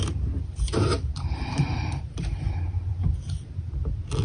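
Scissors snipping and packaging rustling as a small wrapped item is cut open: a few faint, scattered clicks and crinkles, with a sharper cluster at the start, about a second in and near the end.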